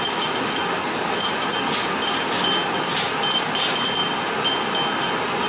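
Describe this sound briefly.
Small metal bells on a hanging cage toy jingling as a Senegal parrot knocks and shakes them.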